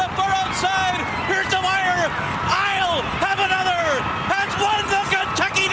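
Racetrack announcer calling a horse race finish in a raised, high-pitched voice over the noise of a crowd.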